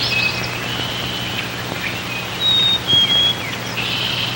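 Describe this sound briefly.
Songbirds singing.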